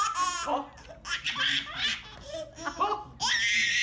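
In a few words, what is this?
baby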